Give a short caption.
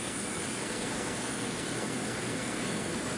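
Eurocopter AS365 Dauphin helicopter running on the ground with its main rotor turning: steady rotor and turbine noise with a high turbine whine.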